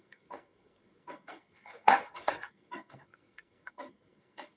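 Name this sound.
ticking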